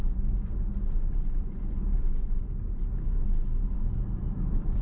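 Steady road and tyre noise inside a Tesla electric car's cabin, driving at about 30 mph: a continuous low rumble.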